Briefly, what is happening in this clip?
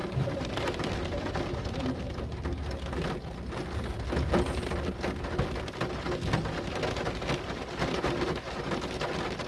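Steady rain, with many individual drops striking in quick succession over a continuous hiss.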